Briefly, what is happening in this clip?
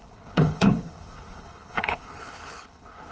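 A few sharp knocks and clunks from handling around the front suspension.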